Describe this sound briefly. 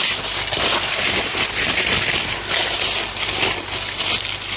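Leafy greens being picked by hand up close: leaves rustling and crackling.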